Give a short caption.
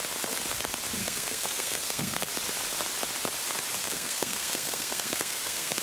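Steady rain falling, with many separate drops heard striking close by.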